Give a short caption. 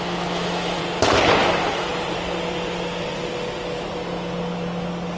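TGV Atlantique trainset rolling past with a steady low hum.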